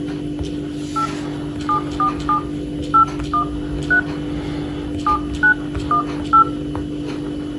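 Phone-dialer keypad tones from a Samsung smartphone as a number is typed in. About eleven short two-tone beeps come in two quick runs, with a brief pause between them.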